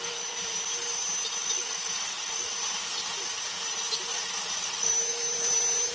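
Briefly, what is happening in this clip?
DeWalt compact router running as a CNC spindle.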